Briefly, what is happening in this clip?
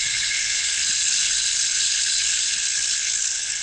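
Rotary tattoo machine running on a cheap DC motor speed controller module: a steady mechanical buzz and whir from the motor and cam driving the needle bar.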